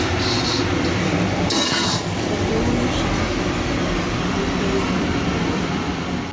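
Steady rush and hum of a lit gas stove burner heating a wok of water. A brief metallic clink comes about two seconds in.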